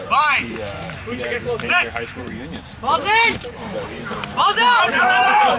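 Short calls and shouts from several voices across an open field, with no words made out. There are four or so brief bursts, and the loudest comes near the end.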